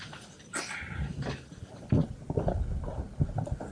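Irregular knocks and bumps of something being handled at a podium with a microphone, the sharpest about two seconds in.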